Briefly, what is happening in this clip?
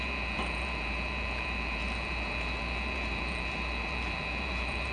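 A standing New Jersey Transit commuter train's onboard equipment running: a steady electrical hum with fixed high-pitched whines over a low drone.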